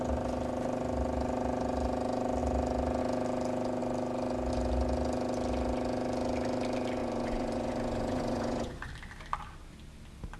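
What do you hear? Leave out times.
A small electrically driven machine runs through its working cycle.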